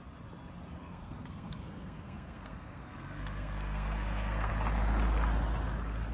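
An SUV driving past close by on the street, its engine and tyre noise rising to a peak about four and a half seconds in and then fading away.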